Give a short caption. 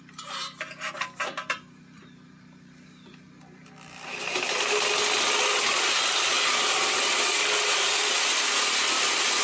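Reciprocating saw cutting through the steel exhaust tailpipe: a few clicks as it is set up.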